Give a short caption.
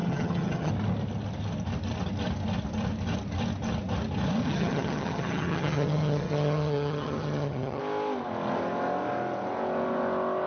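Drag racing cars' V8 engines at a drag strip. One engine revs and pulls away down the strip.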